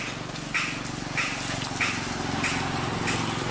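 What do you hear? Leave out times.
Hands-on work on a scooter in a repair workshop: scattered clicks and knocks of plastic body panels and parts being handled, over a steady machine hum.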